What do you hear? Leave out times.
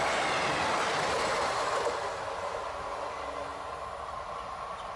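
ALCO WDM-3D diesel locomotive sounding its horn in about three long blasts as it approaches, its engine throbbing underneath.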